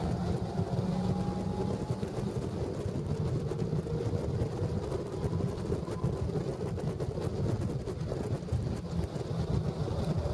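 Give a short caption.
Caterham race car's Ford Sigma 1.6 engine, heard from the cockpit, its revs climbing in long rising sweeps with a drop in pitch at each gear change, under heavy wind and road noise.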